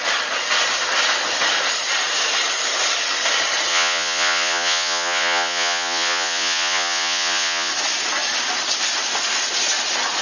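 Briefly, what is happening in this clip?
A Jianshe (JS) class 2-8-2 steam locomotive hauling a heavy train of loaded coal hopper wagons past at close range. Steam hisses steadily and the wagons' wheels clatter over the rail joints.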